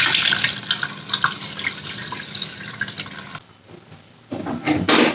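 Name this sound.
pouring water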